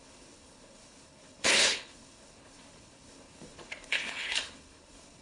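Cometa Fusion 95 .22 spring-piston break-barrel air rifle firing once about one and a half seconds in, a sharp crack with a short decay. A couple of seconds later come clicks and a rasping scrape as the barrel is broken open and the mainspring cocked.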